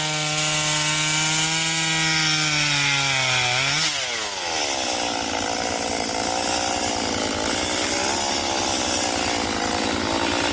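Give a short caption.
Stihl MS 192 T two-stroke top-handle chainsaw revving up and cutting through a log, its engine note dipping each time the chain bites into the wood.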